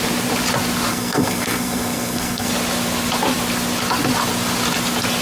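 Scattered light ticks and taps of stirring utensils against small bowls as slime is mixed, at irregular intervals, over a faint steady low hum.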